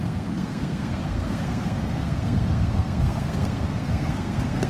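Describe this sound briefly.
Steady rush of water pouring out through the spillway gates, with wind buffeting the microphone.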